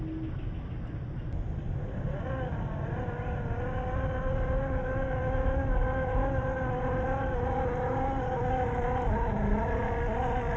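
Electric motor and gears of a 1/10-scale RC crawler whining under load as it churns through mud. The whine starts about two and a half seconds in, holds a fairly steady pitch and wavers with throttle near the end, over a low rumble.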